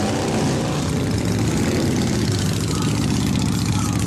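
Several large cruiser and bagger motorcycles riding slowly past, their engines running with a low, steady note.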